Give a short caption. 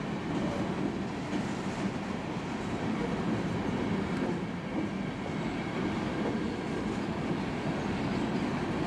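Empty open-top coal hopper cars of a BNSF freight train rolling past, their wheels on the rails making a steady, continuous rumble.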